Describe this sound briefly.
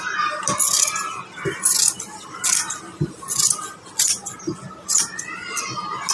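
Large tailor's scissors cutting through folded checked cloth.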